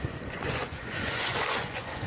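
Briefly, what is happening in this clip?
Sheets of cardboard being handled.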